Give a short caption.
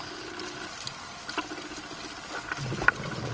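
Underwater sound of a scuba diver breathing through a regulator.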